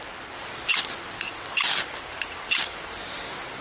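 Square 90-degree spine of a carbon-steel TLIM C578 knife scraped down a ferrocerium fire rod, striking sparks: four short rasping strokes about a second apart.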